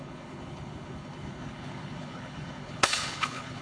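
An iPad in a rugged case hitting asphalt after a drop of about 60 feet: one sharp crack about three seconds in, followed by a few lighter clatters as it bounces.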